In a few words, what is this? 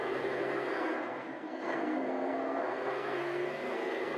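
RC truck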